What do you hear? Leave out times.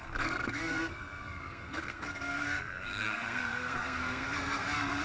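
Yamaha YZ85 two-stroke motocross engine ridden hard, its pitch rising and falling again and again as the rider works the throttle and gears.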